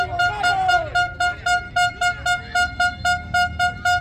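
A horn tooting in rapid, even pulses, about four a second, all at one steady pitch, with faint voices behind it.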